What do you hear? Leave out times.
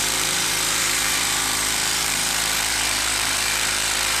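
Milwaukee M12 2462-20 brushed 12-volt impact driver hammering without a break as it drives a 4.5-inch lag screw into a wooden log, its impact mechanism working under heavy load at a steady level.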